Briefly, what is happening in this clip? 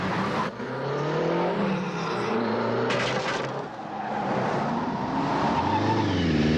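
Motorcycle engine revving hard, its pitch climbing and dropping over and over.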